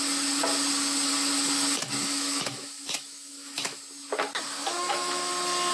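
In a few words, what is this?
wooden drawer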